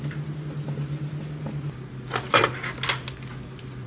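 Items being handled and set down on a wooden desk, with a plastic bag rustling: two bursts of clattering in the second half over a steady low hum.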